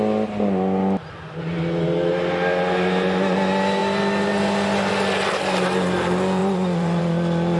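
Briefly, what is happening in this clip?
Historic rally cars, Škoda Favorit hatchbacks among them, driven hard one after another: engines revving high, pitch sagging and climbing again through gear changes.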